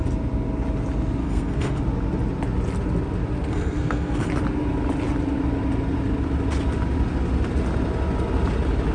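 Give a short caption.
Steady low rumble and hum of a large vehicle running close by, with a few faint clicks.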